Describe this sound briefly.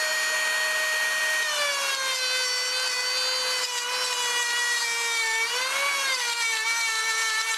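Table-mounted router switched on, its high motor whine dropping in pitch as the bit bites into a rough-sawn board fed along the fence to cut a rabbet.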